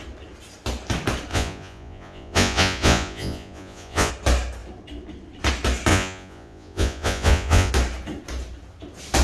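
Boxing gloves punching a foam-filled Adidas Body Snatcher wrecking-ball bag. The strikes come in quick combinations of two to four, each a sharp slap with a dull thud, with short pauses between combinations.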